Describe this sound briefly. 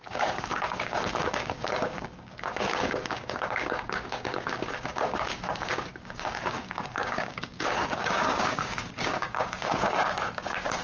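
Plastic packaging crinkling.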